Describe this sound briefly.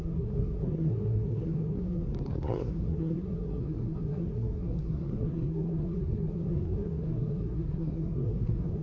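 Class 153 diesel railcar running at speed, heard from its cab: a steady low drone from the underfloor diesel engine and the wheels on the rails.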